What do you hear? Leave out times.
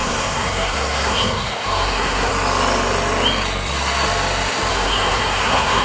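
Small wood lathe running steadily while a hand-held turning tool cuts the spinning wood.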